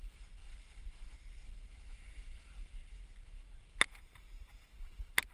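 Snowboard sliding over packed snow with a faint hiss, under wind rumbling on the camera's microphone. Two sharp knocks about three and a half and five seconds in.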